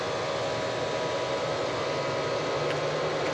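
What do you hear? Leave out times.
Steady fan-like whir and hum from a stationary Waymo self-driving minivan.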